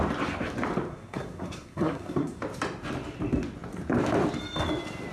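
Kittens scampering and pouncing on a wooden floor and in and around a cardboard box: irregular light thumps, taps and scratches of paws on the floor and cardboard.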